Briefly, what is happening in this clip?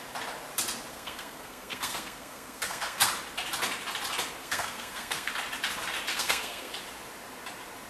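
Handling noise from a black suede high-top sneaker being turned over in the hands.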